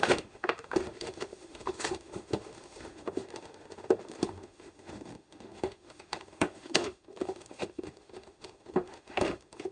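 Plastic bag and cardboard toy packaging crinkling and rustling as it is unpacked by hand, in irregular crackles and taps.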